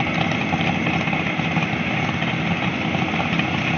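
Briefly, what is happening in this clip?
Vehicle engines running.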